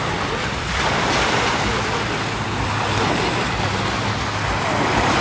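Strong sea waves washing onto the beach in a steady rush of surf, with wind rumbling on the microphone.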